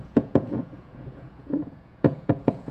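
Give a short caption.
Irregular taps and knocks of a plastic toy pony figure being moved by hand across a wooden shelf, its hooves striking the wood.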